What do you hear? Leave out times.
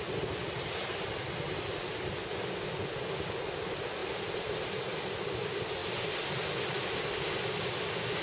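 Heavy surf breaking continuously on a sandy beach, the waves raised high by typhoon swell. A steady wash of noise with no pauses.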